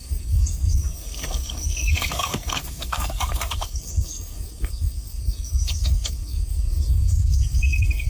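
Wild birds chirping outdoors, repeated short falling calls, over a low rumble. A brief burst of clicks and rustling comes about one and a half to three and a half seconds in.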